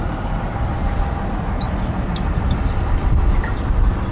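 Light metal clicks of brake pads being worked out of a front brake caliper bracket by hand, over a low background rumble, with a sharper cluster of clinks near the end.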